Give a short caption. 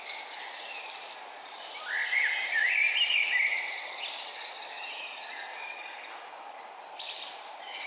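Wild songbirds singing.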